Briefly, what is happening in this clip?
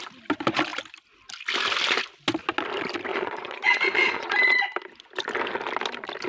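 Water sloshing and splashing in a plastic bucket as a hand stirs and scoops freshwater snails being washed, in uneven bursts with short pauses.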